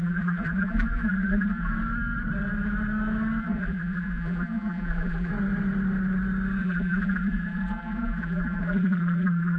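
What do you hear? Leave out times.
Onboard sound of a KZ shifter kart's 125cc two-stroke engine at racing speed. The engine note rises and dips through the lap, falling off sharply a few times.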